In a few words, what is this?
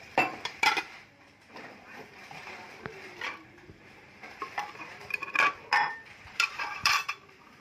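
dishes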